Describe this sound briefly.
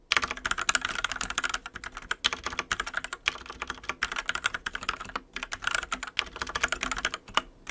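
Fast, continuous typing on a mechanical keyboard fitted with fully lubed Gateron Brown tactile switches: a dense run of key clicks, broken by a few brief pauses.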